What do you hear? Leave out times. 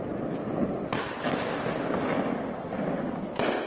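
Fireworks display.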